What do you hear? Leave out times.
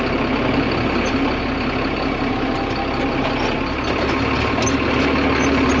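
Tractor diesel engine idling, a steady, unchanging hum.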